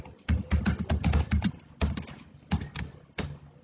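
Typing on a computer keyboard while writing C code: a quick run of keystrokes about half a second in, then a few separate key presses.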